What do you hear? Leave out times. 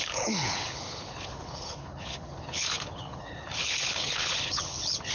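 Small electric motors of a 1/16-scale RC rock crawler driving in short bursts as it climbs over boulders.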